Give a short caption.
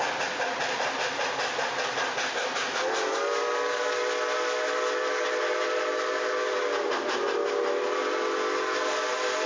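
Canadian National 7470, a 2-6-0 steam locomotive, approaching with a fast exhaust beat.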